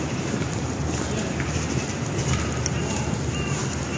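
Footsteps walking on brick paving stones, faint and rhythmic, under a low outdoor background hum.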